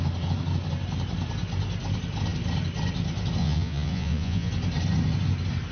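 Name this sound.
car engine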